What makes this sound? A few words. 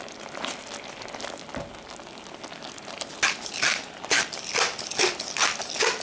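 spatula stirring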